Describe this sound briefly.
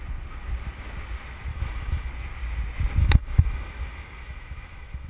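Downhill mountain bike ridden hard over dirt and rock, heard from a helmet-mounted camera: a steady low rumble of tyres and wind buffeting the microphone, with sharp knocks and rattles as the bike hits bumps.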